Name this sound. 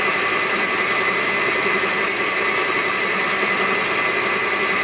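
stand mixer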